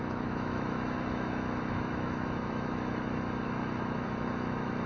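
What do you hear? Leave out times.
An engine idling steadily at an even speed, without revving, throughout.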